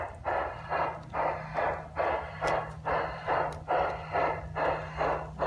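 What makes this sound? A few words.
model steam locomotive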